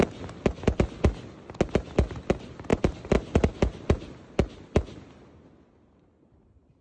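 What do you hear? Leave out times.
A 1.2-inch, 100-shot fireworks cake firing: short volleys of sharp launch reports and bursts.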